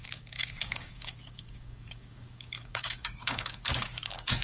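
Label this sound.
power tool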